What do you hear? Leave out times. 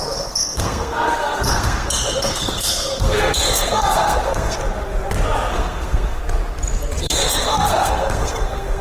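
Basketball being dribbled on a hardwood gym floor, a series of irregular bounces, with voices calling out in the background.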